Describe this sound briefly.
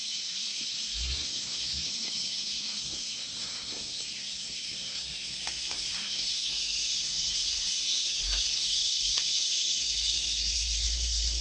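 Steady high-pitched insect chorus droning in summer woodland, with a few faint snaps of footsteps through leaf litter and twigs.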